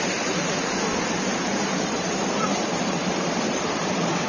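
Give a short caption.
Waterfall water cascading over sloping rock slabs: a steady rush of white water.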